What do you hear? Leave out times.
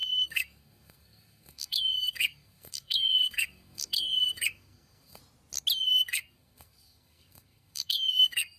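Caged tailorbird singing.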